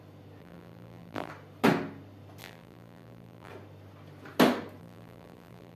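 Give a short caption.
Plastering trowel scooping mortar from a plastic bucket and throwing it onto a rough wall.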